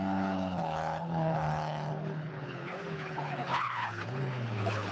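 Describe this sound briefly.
Several rally cars in turn, the first a BMW E30 and the last a SEAT León, driven hard through corners. Engine pitch climbs through each gear and drops sharply at each shift or lift, over and over.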